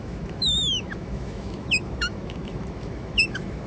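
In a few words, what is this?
otter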